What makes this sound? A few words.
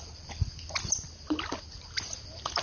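otter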